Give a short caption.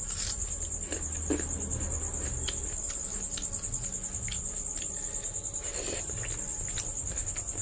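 Eating rice by hand: fingers squishing and scooping rice on a plate, with chewing and lip smacks heard as many small clicks. Under it runs a continuous high-pitched cricket trill.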